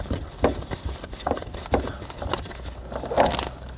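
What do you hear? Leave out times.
A gloved hand turning a spin-on oil filter off an aircraft engine's filter adapter: scattered small irregular clicks and knocks with the rub of a nitrile glove on the metal canister.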